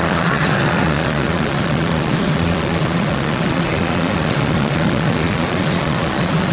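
Steady hiss with a constant low hum underneath, the background noise of a large indoor sports hall, with no shuttle hits.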